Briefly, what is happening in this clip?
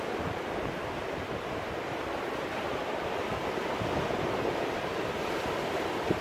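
Surf breaking and washing over rocks on a rocky shore: a steady rush of waves that swells and eases.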